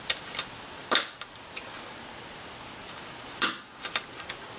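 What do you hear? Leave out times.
Plastic K'nex chain links snapping together, the hooks of one link pressed into the grooves of the next.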